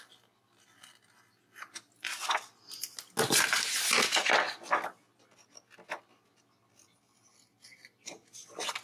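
Paper and sticker sheets being handled, rustling in short bursts, with a longer, louder stretch of about a second and a half near the middle.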